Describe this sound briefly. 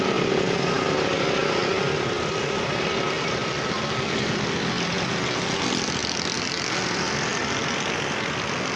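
Road traffic noise: truck and motorcycle engines running, a steady dense mix of engine sound with no single vehicle standing out.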